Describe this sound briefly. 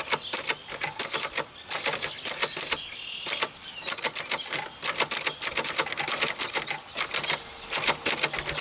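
Manual typing on a 1967 Holland-made Royal Quiet Deluxe portable typewriter: keys and typebars clack in quick, irregular runs of sharp strikes.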